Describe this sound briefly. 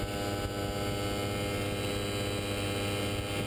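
Falcon XP single-seat ultralight's engine and propeller running steadily in flight, an unchanging drone with wind noise over it.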